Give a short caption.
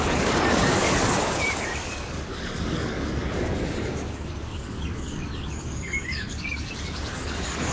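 Nature ambience.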